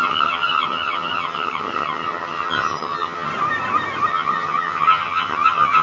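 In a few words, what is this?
bird flock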